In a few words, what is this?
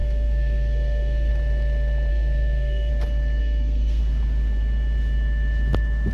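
car engine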